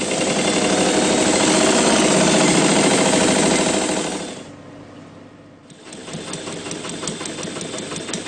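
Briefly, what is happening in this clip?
Jones 104 electric sewing machine running and stitching through folded fabric, its speed changing.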